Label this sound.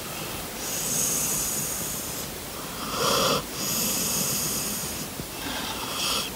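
dog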